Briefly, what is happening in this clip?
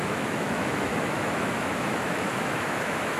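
Surf on a sandy beach: small waves breaking and washing up the shore in a steady rush that swells and eases gently.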